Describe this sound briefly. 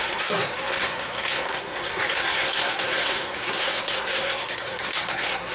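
Irregular light clicking and crinkling of a plastic bag and vegetable pieces as bagged vegetables are emptied out and portioned into a small bag.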